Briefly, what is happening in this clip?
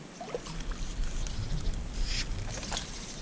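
Water sloshing against a small boat's hull.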